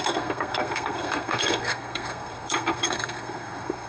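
Bench vise being tightened to clamp a 3D-printed AN-fitting install tool: a string of irregular sharp clicks and knocks.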